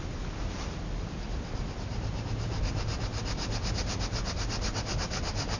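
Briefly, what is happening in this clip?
Arteza coloured pencil rubbing faintly on paper, laying down a layer of colour across a background. A few short clicks are scattered through it.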